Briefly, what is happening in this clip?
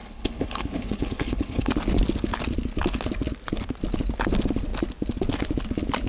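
Motobecane Fantom Cross gravel bike rattling and clattering over rock ledge and loose gravel, with tyre crunch and a dense, irregular run of knocks as the bike and its seatpost-mounted camera are jolted.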